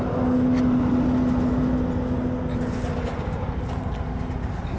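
Motor vehicle engine running at low speed, with a low rumble and a steady hum that fades out about four seconds in.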